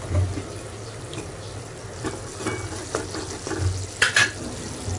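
A perforated metal spoon clicking and scraping against a pan as fried karupatti mittai swirls are lifted out of hot oil and moved into palm jaggery syrup, over a faint sizzle of oil. Scattered short taps, the sharpest about four seconds in.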